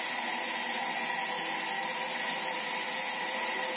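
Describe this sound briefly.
Sawmill saw running steadily, an unbroken loud machine noise with a strong high hiss.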